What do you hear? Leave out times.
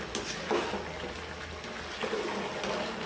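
Rice, chicken and peas bubbling at the boil in a pot of biryani, cooking down in their water shortly before being set on dum. A slotted metal spoon stirs through the rice, clinking against the pot a few times.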